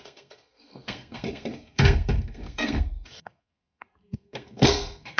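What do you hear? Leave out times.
Handling noises: rustling, rubbing and low thumps as a plastic bracket with adhesive pads is pressed and fitted.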